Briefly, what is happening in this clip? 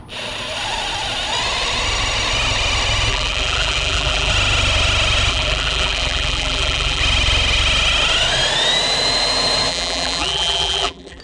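A power drill countersinking a hole in steel with a piloted microstop countersink cutter.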